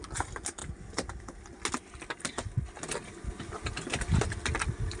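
Irregular light clicks and knocks from catch and tackle being handled on a boat deck, with a couple of duller thumps near the end.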